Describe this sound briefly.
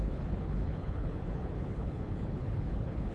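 Steady low rumble of outdoor street background noise.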